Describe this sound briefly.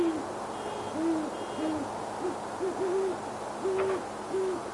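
Great horned owls hooting.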